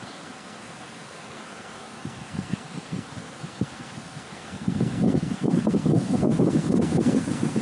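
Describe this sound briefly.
Hooves of a horse on sand arena footing.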